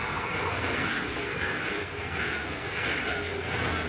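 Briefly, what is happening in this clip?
DB Regio double-deck push-pull train with a Class 146.2 electric locomotive at the rear, passing close at speed.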